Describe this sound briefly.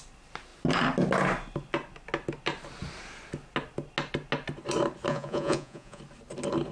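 Small metal engine parts and hand tools clicking, clinking and scraping in irregular taps and short rattles.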